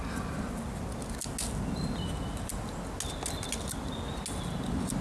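Stainless-steel blade of a Mora Outdoor 2000 knife whittling a wooden stick: a series of short, sharp snicks, about eight of them, starting nearly one and a half seconds in and spaced irregularly, as the edge cuts thin shavings from the wood.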